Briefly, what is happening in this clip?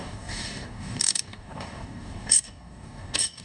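Metal hand tools clicking and clinking on a cylinder head stud as it is worked loose and unscrewed from a Perkins 203 diesel block.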